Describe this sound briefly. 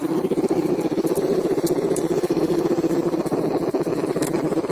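Bear cubs humming while they suck, a steady fast-pulsing buzz with only brief breaks: the contented suckling hum of young bears.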